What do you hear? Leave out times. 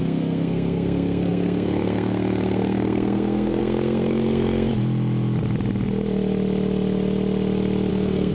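Motorcycle engine heard from on board while riding. Its pitch climbs steadily under acceleration and drops sharply several times as it changes gear.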